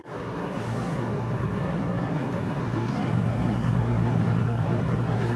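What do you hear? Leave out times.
Boat engine running steadily with a low, even hum, over a hiss of wind and water.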